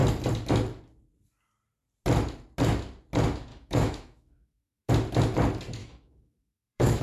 Sound effects > Objects / House appliances
DOORKnck-Samsung Galaxy Smartphone, CU Master Bathroom Door, Knocks, Pounds Nicholas Judy TDC
A master bathroom door knocks and pounds.
door, foley, knock, Phone-recording, pound